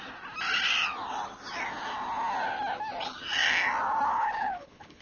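A toddler whining and fussing in high-pitched, wavering cries, about three drawn-out ones in a row, stopping about five seconds in.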